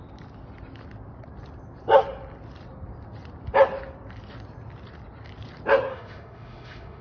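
A dog barking: three single barks, roughly two seconds apart, over faint steady background noise.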